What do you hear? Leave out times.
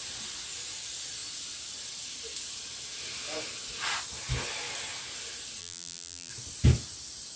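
Buttered flatbread cooking in a hot nonstick griddle pan, with a faint steady sizzle. A few soft knocks come as the bread and pan are handled.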